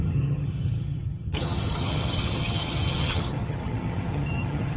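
A steady hiss starts abruptly about one and a half seconds in and stops with a click nearly two seconds later, leaving a fainter hiss. A faint short beep sounds near the end.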